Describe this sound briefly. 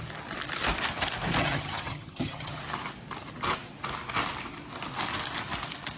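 Plastic zip-top storage bag full of seasoned oyster crackers crinkling and rustling in irregular bursts as it is handled and opened.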